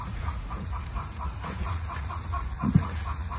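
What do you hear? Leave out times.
Chickens clucking.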